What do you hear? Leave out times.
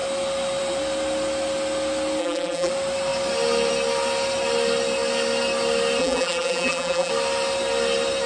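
CNC router spindle running with a steady whine while its bit cuts maze channels in MDF. The cutting noise comes and goes as the bit moves between passes, louder for long stretches.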